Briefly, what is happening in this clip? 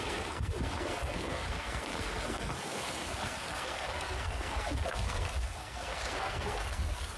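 Footsteps while walking along a riverbank.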